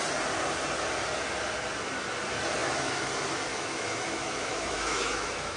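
Handheld hair dryer running steadily, blowing hot air through hair to dry it straight, with small swells in level as it is moved about the head.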